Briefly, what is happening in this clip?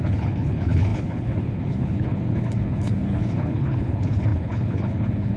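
Bus engine and tyre noise heard from inside the passenger cabin while driving, a steady rumble with an engine hum that rises and falls slightly in pitch.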